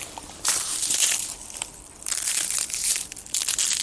Vernou-la-Celle-sur-Seine, France - Frozen bridge
Walking on ice, on a completely frozen bridge above the Seine river.